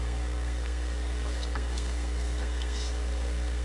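A steady, low electrical mains hum, with a few faint scattered clicks.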